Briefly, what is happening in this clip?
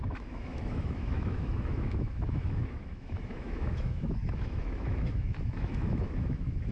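Wind buffeting an action camera's microphone at speed on a mountain bike descent, over tyre rumble on a loose dirt-and-gravel trail and constant knocks and rattles from the Specialized Stumpjumper Evo's chain and suspension over bumps.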